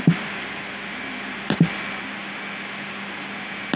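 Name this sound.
computer mouse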